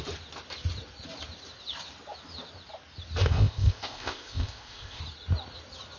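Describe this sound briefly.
Kittens scuffling and pouncing on wooden floorboards: a string of soft, irregular low thumps.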